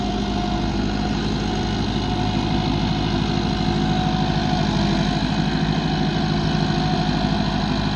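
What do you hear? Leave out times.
Massey Ferguson 375 tractor's four-cylinder diesel engine running steadily as it pulls a cultivator through the soil.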